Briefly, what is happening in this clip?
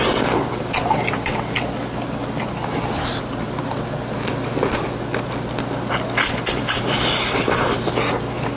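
Eating sounds of a man biting and chewing cooked crab pieces, with scattered short crackles and clicks of shell. A faint steady hum runs underneath.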